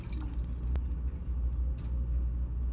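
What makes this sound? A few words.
kitchen cooking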